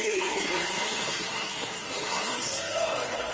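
Echoing ice-rink noise during a youth hockey game: skates scraping on the ice under a steady hall roar, with distant shouting voices.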